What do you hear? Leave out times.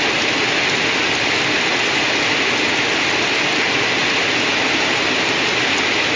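Steady rain falling on dense wet grass and weeds: a constant, even hiss of many drops.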